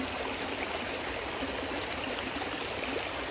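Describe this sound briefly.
Shallow creek water rushing steadily over rocks and through a sluice box set in the current.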